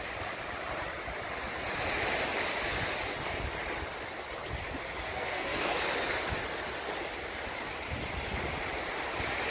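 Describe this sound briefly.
Small waves breaking and washing up on a sandy shore.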